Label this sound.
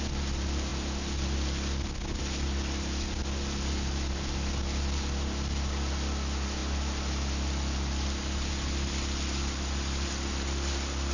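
outboard motor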